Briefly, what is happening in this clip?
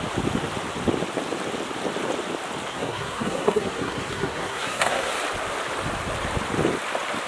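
Shallow river running fast over stones, a steady rushing of water.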